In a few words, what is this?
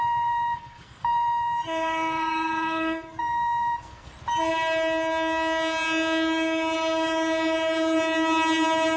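train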